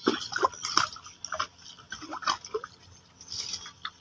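A hooked fish splashing at the water's surface as it is reeled in to the bank and lifted out: a string of short, irregular splashes and drips.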